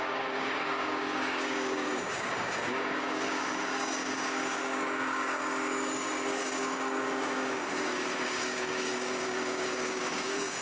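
A train's chime horn sounds a series of long blasts, several tones held together with short breaks between them. Under it run the steady rolling rumble of passenger cars passing close by and faint high wheel squeal.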